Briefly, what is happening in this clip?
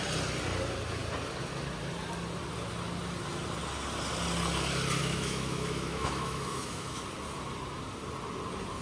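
Street ambience in a narrow lane.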